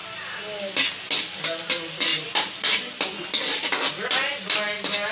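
Chopped garlic sizzling in hot oil in a metal wok, with a metal spatula scraping and clanking against the pan about three times a second as it stirs, starting about a second in.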